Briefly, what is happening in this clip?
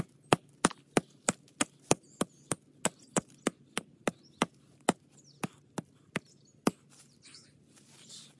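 A hatchet chopping into a standing tree trunk.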